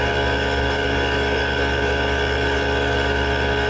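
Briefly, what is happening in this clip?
Mini benchtop centrifuge running at a constant speed, its small motor and rotor giving a steady hum made of several unchanging tones, while it spins small tubes of blood to separate it.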